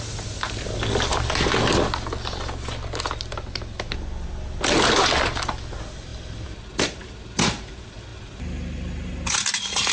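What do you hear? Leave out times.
Car tyre rolling over and crushing crunchy objects: repeated bouts of cracking and crunching over a low rumble from the car.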